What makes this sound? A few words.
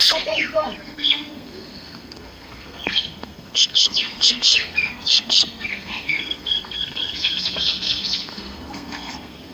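bird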